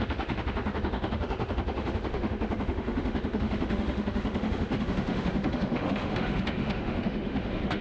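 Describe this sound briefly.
LMS Stanier 8F 2-8-0 steam locomotive 48624 running past with its passenger train. A heavy low rumble builds as it approaches.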